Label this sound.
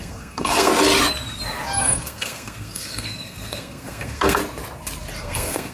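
rooster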